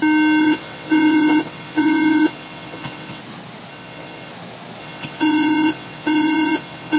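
MacBook Pro sounding its hardware alarm: three long, low, steady beeps, a pause of about two and a half seconds, then three more, the last cut off short. Three beeps repeating about every five seconds is the code Apple Macs use to signal a memory (RAM) fault.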